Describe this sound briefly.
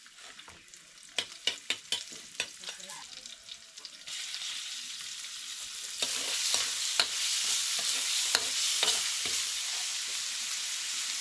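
Food frying and sizzling in a pan while being stirred, with scattered sharp clicks and scrapes of the utensil against the pan.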